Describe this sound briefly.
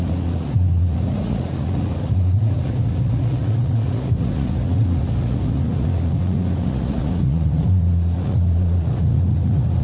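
Car engine and road noise heard inside the cabin while driving: a low hum that shifts in pitch now and then, over a steady hiss.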